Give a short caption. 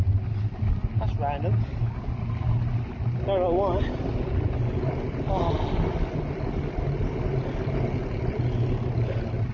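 Wind buffeting a handlebar-mounted phone's microphone on a moving bicycle: a steady low rumble with louder surges. Short vocal sounds from the rider come through now and then, and there are a few sharp clicks.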